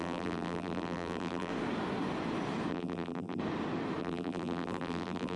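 New York City subway express train running through the underground station on the express track behind the column wall: a loud, steady rumble of steel wheels on rail.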